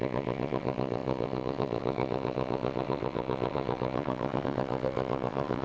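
Locomotive's diesel engine idling with a steady, rapid pulsing beat.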